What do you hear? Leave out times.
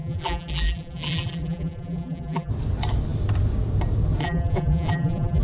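A thin metal rod, used as a magnet test, clicking and tapping against the steel nuts that hold the binding posts to the terminal plate: about a dozen light, irregular metallic clicks, each with a brief ring. The nuts prove to be ferromagnetic steel. A steady low hum sits underneath.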